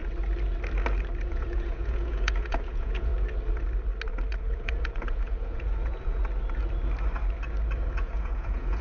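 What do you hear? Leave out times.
Steady heavy rumble of wind and road vibration on the microphone of an action camera carried by a rider on a fast mountain-bike ride, with knobby tyres on asphalt and scattered sharp clicks and rattles from the bicycle.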